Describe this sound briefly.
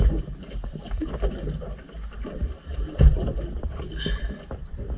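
Wind buffeting the microphone on a small boat at sea.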